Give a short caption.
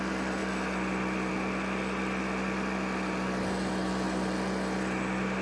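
Flymo hover mower's small two-stroke Tecumseh engine running steadily at a high even speed.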